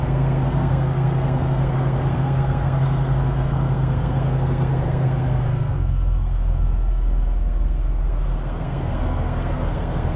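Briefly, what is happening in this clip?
Semi truck's diesel engine heard from inside the cab, pulling the truck along.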